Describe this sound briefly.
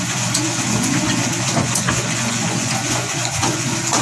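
Eating sounds: chewing, with a few sharp clicks of a fork against dishes and a plastic food container scattered through, over a steady background hiss.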